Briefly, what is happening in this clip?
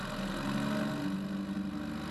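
Light aircraft's piston engine and propeller running at low taxi power, heard from a wing-mounted camera: a steady drone with some wind noise.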